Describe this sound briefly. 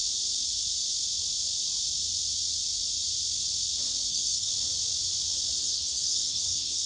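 Black cicadas (Cryptotympana atrata) singing in chorus.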